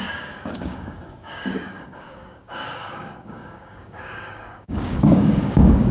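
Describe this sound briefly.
A person breathing hard in a string of gasping breaths, about six or seven of them.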